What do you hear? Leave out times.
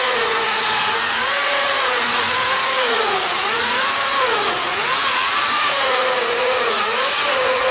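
Battery-powered Atlas 40-volt electric chainsaw cutting through a wooden telephone pole: a steady motor-and-chain whine over the rasp of the chain in the wood. The pitch repeatedly dips and recovers as the motor is loaded in the cut.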